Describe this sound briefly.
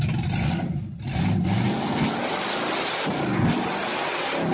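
Chevy 350 small-block V8 running loud and steady.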